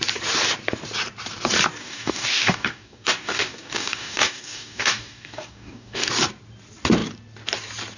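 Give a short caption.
Unpacking a taped cardboard shipping box: packing tape ripping, cardboard flaps being opened, and plastic air-pillow packing crinkling as the contents are handled, a run of irregular rips, scrapes and crackles.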